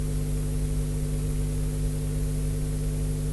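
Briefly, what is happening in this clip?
Steady electrical hum, a stack of unchanging low tones with hiss above it, with no other sound.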